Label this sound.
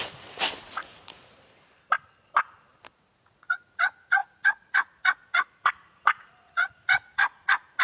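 turkey call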